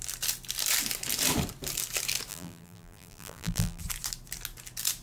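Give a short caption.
Foil trading-card pack wrappers being torn open and crinkled by hand, in repeated rustling flurries, with a few dull thumps on the table in between.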